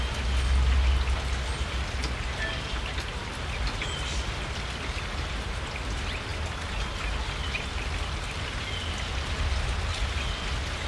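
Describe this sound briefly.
Steady rain falling and pattering on surfaces, over a low steady rumble, with a few short bird chirps scattered through.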